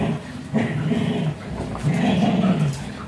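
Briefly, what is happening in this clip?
Dogs growling in play while tugging a plush toy between them.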